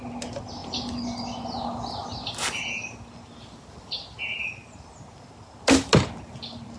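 A traditional longbow shot: the string thumps at release about six seconds in, and a fraction of a second later the arrow smacks into the target. Birds chirp faintly throughout.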